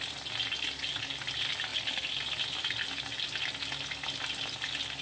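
Marinated chicken pieces frying in hot oil in a wok: a steady sizzle with many small crackling pops.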